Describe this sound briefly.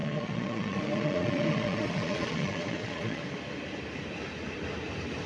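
Siemens ES64F4 electric locomotive passing at speed with a freight train of loaded open wagons.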